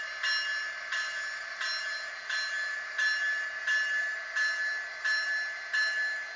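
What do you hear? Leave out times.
Model freight train rolling steadily along a layout's track.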